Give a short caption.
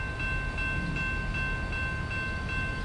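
Norfolk Southern GE C44-9W freight locomotive approaching in the distance: a low rumble that slowly grows louder.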